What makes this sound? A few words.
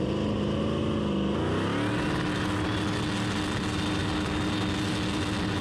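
race car engine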